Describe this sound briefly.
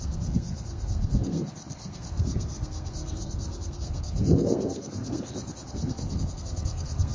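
Insects chirring in a steady, high, fast-pulsing trill, with irregular low gusts of wind buffeting the microphone.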